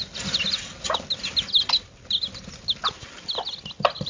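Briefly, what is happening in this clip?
Japanese bantam (Chabo) chicks peeping in quick runs of short, high chirps, with rustling and scratching in the straw.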